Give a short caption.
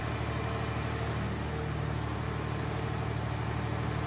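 Hydraulic car-body baler running with a steady drone from its hydraulic power pack.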